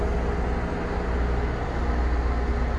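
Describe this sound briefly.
Steady low machinery rumble aboard the car ferry Queen of Oak Bay.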